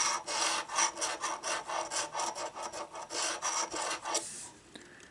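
A large coin scratching the latex coating off a scratch-off lottery ticket in quick, rasping back-and-forth strokes. The strokes stop about four and a half seconds in.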